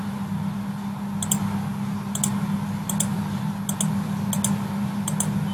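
Computer clicks: a short, sharp pair of clicks, press and release, about every three-quarters of a second from about one and a half seconds in. A steady low hum runs underneath.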